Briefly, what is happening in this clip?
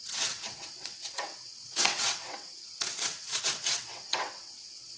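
A knife chopping vegetables on a plastic cutting board: irregular clusters of sharp knocks, a few strokes at a time with short pauses between, over a steady high hiss.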